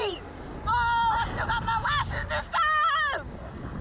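Two women shrieking and laughing in high voices on a slingshot thrill ride, over a low rumble of wind. There is a falling shriek at the start, a long held scream about a second in, a run of short laughs, then another held scream near the end.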